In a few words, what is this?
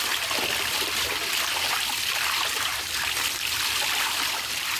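fountain water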